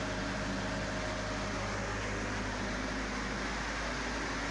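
A 22 kVA Able diesel generator running steadily, heard close to its enclosure, with an even drone that does not change. It has started automatically on a simulated mains outage and is carrying the camp's power.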